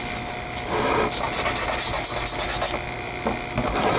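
A sanding stick rubbed over a small plastic model-kit part in gentle, quick back-and-forth swipes, about seven a second, from about a second in until about three seconds in. Near the end come a few faint ticks as the part is handled.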